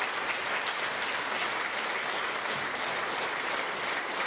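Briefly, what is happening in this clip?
Audience applauding.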